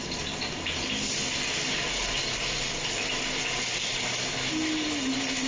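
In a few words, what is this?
frying food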